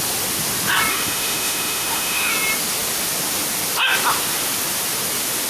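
Dogs play-wrestling, one giving short high-pitched yelps and whines: a soft yelp about half a second in, faint whining squeaks, then a louder double yelp about three and a half seconds in.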